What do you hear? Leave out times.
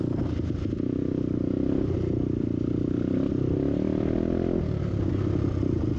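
Off-road trail motorcycle engine running on the move, its pitch rising and falling again and again as the throttle is opened and closed.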